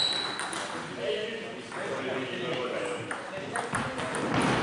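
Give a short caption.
Table tennis balls clicking and pinging off tables and bats at scattered moments, over background voices that ring in a large hall.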